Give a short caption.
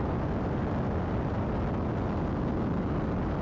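Loud, steady rush of airflow buffeting a camera mounted on the tail of a Super Decathlon light aircraft in flight, mixed with the plane's engine and propeller noise.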